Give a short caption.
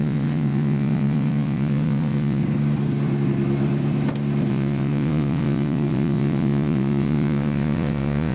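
Hyundai i20 R5 rally car's 1.6-litre turbocharged four-cylinder engine idling steadily and loudly at an even pitch.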